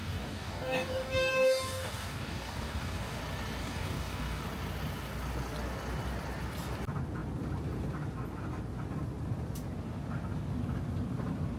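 Steady street traffic rumble with a vehicle horn tooting once, briefly, about a second in.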